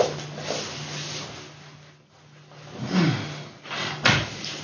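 A person moving about and sitting down on a cushioned sofa: rustling and shuffling, a short low sound falling in pitch about three seconds in, and a sharp knock just after four seconds, over a steady low hum.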